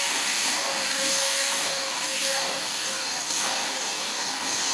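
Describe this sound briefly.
Shop vacuum running steadily, its nozzle drawn over foam boards to suck up dust and debris.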